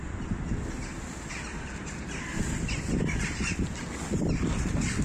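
Crows cawing in the background. Over them, rustling and bumping close to the microphone, loudest from about the middle on, as the tabby cat rubs against the phone, the person and a backpack.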